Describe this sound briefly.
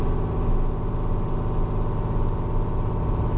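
Steady drone of a heavy truck's diesel engine with road and tyre noise, heard from inside the cab while cruising.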